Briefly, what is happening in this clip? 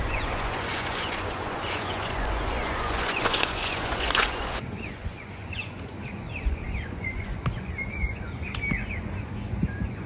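Outdoor ambience: a steady background hiss with short bird chirps and calls scattered through it, and a few light clicks.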